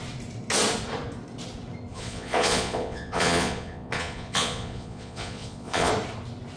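Locking C-clamps being set and snapped shut on steel flat bar, making about five sharp metal clanks, each with a short ring, as the bar is clamped down for cutting.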